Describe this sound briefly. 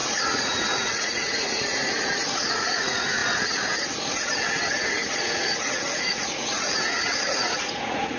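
Angle grinder grinding a raised weld bead off a steel plate.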